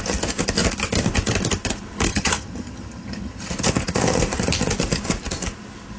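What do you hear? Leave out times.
Fingernails scratching along the woven strands of a wicker basket: a dense, crackly run of small clicks, coming in short bouts with brief pauses between.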